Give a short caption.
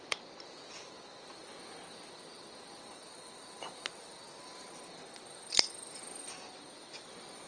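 Higonokami folding knife's steel blade swung open and shut in its brass handle, giving a string of short, sharp metal clicks.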